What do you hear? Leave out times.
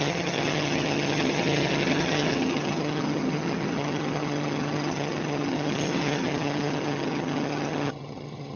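Mercedes-Benz GLC SUV's engine working under load on off-road slopes, its note rising and falling several times as the throttle is opened and eased.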